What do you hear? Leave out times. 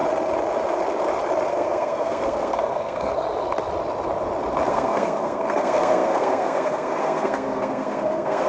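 Skateboard wheels rolling steadily over an asphalt path, a continuous rolling rumble.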